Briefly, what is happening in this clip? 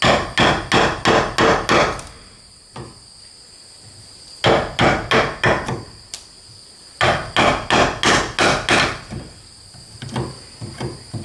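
Hammer driving a wood chisel into a wooden door post, cutting a mortise.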